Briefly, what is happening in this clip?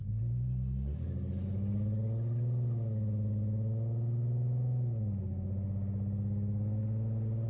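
Infiniti G37's swapped-in VR30 twin-turbo V6 pulling under acceleration, heard from inside the cabin.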